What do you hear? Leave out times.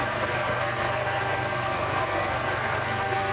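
A motor vehicle's engine running steadily at one speed, idling, with a steady whine on top.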